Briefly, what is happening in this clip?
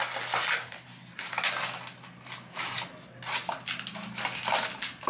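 Pregnancy test packaging being opened.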